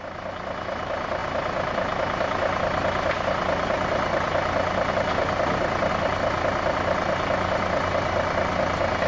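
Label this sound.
wood chipper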